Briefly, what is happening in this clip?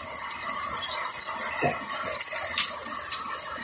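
Rain falling on a wet concrete rooftop: a steady hiss with many sharp drops splashing.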